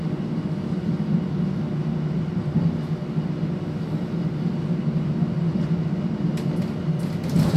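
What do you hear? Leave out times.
Cabin sound of a Stadler Regio-Shuttle diesel railcar on the move: a steady low drone of engine and running gear, with wheels clicking and knocking over rail joints and points.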